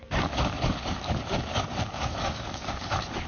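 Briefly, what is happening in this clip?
Dry chicken-manure compost mixed with wood shavings pouring out of a woven plastic sack onto bare soil.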